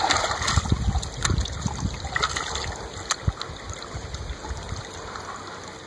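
Water sloshing and trickling around a Doberman wading in the shallows against a rocky bank, with a few sharp clicks midway, growing quieter toward the end.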